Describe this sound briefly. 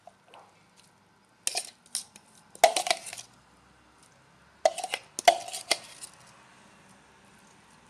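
A metal spoon clinking and scraping against a bowl as blended onion and garlic are spooned out, in short clusters of sharp taps with quiet stretches between, some ringing briefly.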